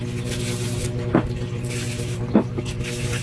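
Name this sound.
tin can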